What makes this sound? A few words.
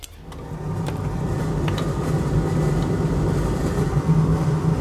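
fume extractor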